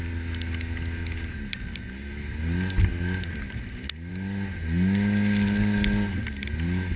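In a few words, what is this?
UTV engine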